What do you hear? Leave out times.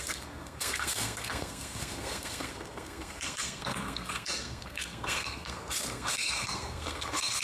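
Close-miked eating: chewing, and chopsticks clicking and scraping against a plate as rice is shovelled into the mouth.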